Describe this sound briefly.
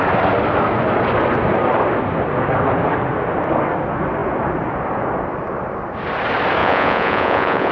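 Military fighter jets flying low overhead in formation.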